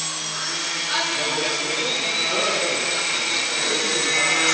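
Small electric motor and propeller of an indoor RC model airplane running steadily in flight, a thin high whine, with a slight rise in pitch about halfway through.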